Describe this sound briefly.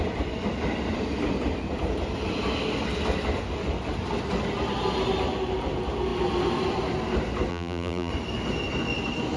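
A commuter train running slowly along the adjacent platform track, with a steady rumble of wheels and a thin, wavering squeal of wheels on rail.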